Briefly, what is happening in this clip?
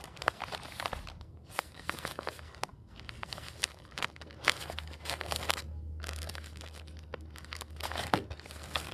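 Plastic packaging of a fidget toy set crinkling and tearing as it is unboxed.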